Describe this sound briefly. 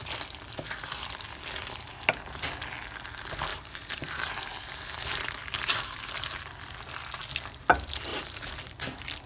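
Wooden spoon stirring and tossing sauced spaghetti in a ceramic baking dish: a continuous soft, wet stirring noise, with a few sharp knocks of the spoon against the dish.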